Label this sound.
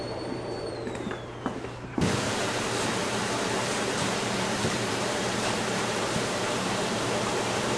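hiss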